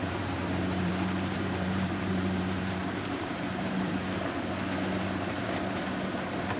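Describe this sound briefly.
Steady low drone of farm diesel engines running: a Kubota DC70 rice combine harvester parked beside a tracked rice cart.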